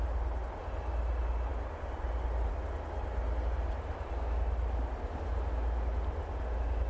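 A 2M62U two-section diesel locomotive's two-stroke diesel engines work under load as it hauls an approaching freight train. They make a deep, loud rumble that swells and fades roughly once a second.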